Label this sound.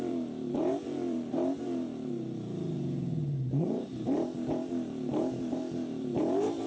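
car exhaust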